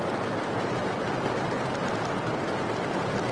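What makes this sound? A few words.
rain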